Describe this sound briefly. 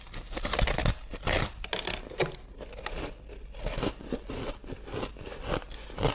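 Close-up crunching and chewing of a block of purple crushed ice, a steady mass of small crackles with a few louder crunches.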